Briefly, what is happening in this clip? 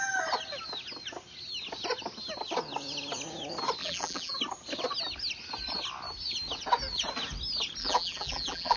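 A flock of native chickens: chicks peeping rapidly and continually.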